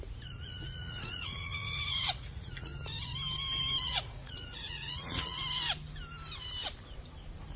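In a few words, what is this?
shrike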